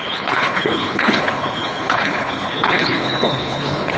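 Fireworks going off: four or five sharp pops at uneven spacing, with a faint high whistle coming and going between them.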